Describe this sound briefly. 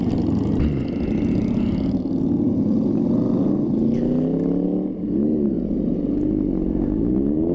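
Big motorcycle engines running.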